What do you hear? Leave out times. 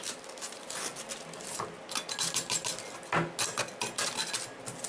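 Thin sheet-metal mould band rattling and scraping against concrete as it is peeled off a cast concrete weight plate, in irregular clattering bursts.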